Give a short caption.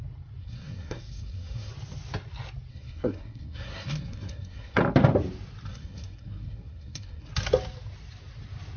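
Cookware and utensils being handled.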